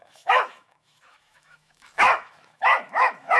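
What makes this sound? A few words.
dog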